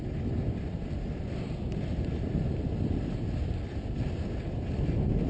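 Wind buffeting the microphone of a skier's camera while gliding down a groomed piste: a steady low rumble.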